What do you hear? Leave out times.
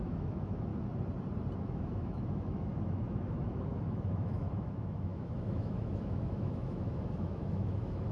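Steady low rumble of engine and airflow noise inside a Boeing 777-200 cabin in cruise flight.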